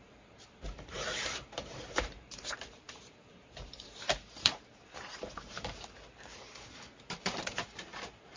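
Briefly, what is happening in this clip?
Sheets of paper being handled, rustling and sliding against each other and the craft paper underneath, in irregular bursts with a few sharp taps.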